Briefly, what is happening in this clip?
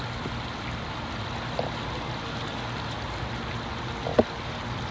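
Small creek running and splashing through a breached beaver dam, a steady rushing of water.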